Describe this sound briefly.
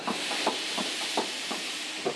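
Steam locomotive 50 3654-6, a German class 50 2-10-0, rolling slowly past with a quick, regular clicking from its wheels and running gear.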